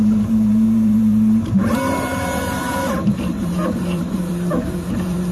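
Original Prusa i3 MK3 3D printer's stepper motors whining as it prints at full speed. The tone is steady until nearly two seconds in, then the pitch shifts, with a brief higher whine for about a second. After that comes a lower tone broken by short, regular dips as the moves change.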